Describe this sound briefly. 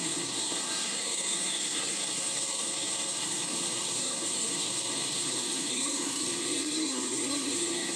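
BlackBoxVac Hurricane vacuum hold-down pump running with a steady motor hum and whir.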